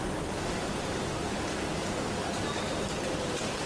вулиця Незалежності, Костянтинівка, Донецька область, Украина - voices children on the street
Голоса детей, звуки прохожих на улице в спальном районе Константиновки Донецкой области
11 August, 07:16